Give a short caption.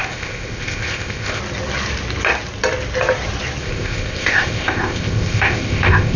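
Wooden spoon stirring macaroni and tomato sauce in a hot coated frying pan, with irregular knocks and scrapes of the spoon against the pan over a steady frying sizzle.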